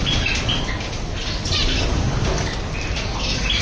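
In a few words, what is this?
zebra finch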